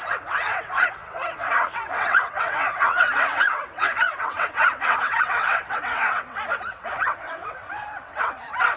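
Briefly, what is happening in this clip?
A team of sled dogs in harness at a race starting line, many dogs barking and yipping at once with no pause. This is the excited din of dogs straining to be let go.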